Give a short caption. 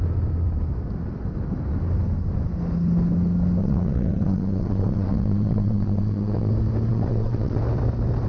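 Motorcycle engine running at road speed, with wind rushing over the microphone.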